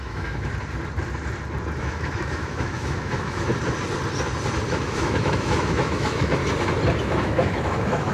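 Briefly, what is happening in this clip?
Merchant Navy class steam locomotive Canadian Pacific running past with a passenger train.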